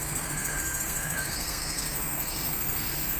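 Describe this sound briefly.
Steady city background hum with insects chirping in the trees overhead, a few short pulsing calls standing out high up.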